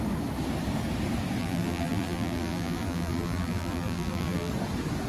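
Stream swollen by heavy rain rushing over rocks as a steady, low rush of water.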